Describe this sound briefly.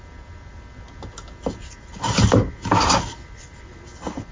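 A pen drawing marking lines on blue painter's tape wrapped around a subwoofer voice coil former, in four short scratchy strokes, the last two close together.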